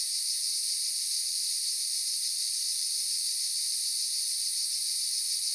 Soundscapes > Nature
Cicada - Cigales - South of France
Recorded nearby Toulon, sounth of France.